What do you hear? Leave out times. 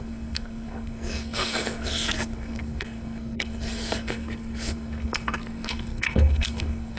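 Close-miked chewing of tteokbokki (rice cakes in sauce and broth): soft wet chewing with scattered mouth clicks, over a faint steady hum.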